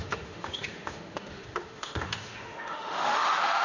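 Table tennis rally: the ball clicking sharply off rackets and table in quick succession. About three seconds in, as the point ends, loud crowd applause rises.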